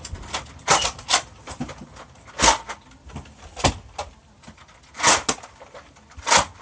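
Spring-powered foam-dart blasters firing in a toy gunfight: about seven sharp pops and clacks at irregular intervals, roughly one a second.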